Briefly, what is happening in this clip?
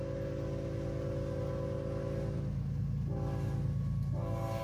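Air horn of approaching BNSF diesel freight locomotives sounding a long blast, a short blast.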